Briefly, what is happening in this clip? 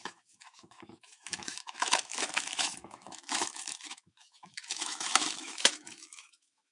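A trading-card hobby box and its packaging being torn open by hand, with foil card packs crinkling as they are handled. It comes in irregular bursts of tearing and rustling.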